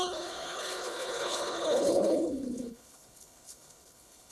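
Elephant calf calling in distress: a loud, pitched cry of about two seconds that turns rough and louder, then stops abruptly about three seconds in.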